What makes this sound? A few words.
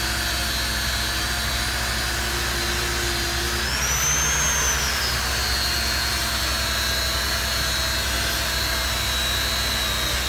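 angle grinder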